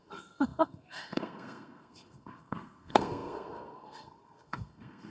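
Tennis ball being struck by a racket and bouncing on a hard indoor court: a handful of sharp pops. The loudest, a racket hit about three seconds in, rings on in the hall's echo.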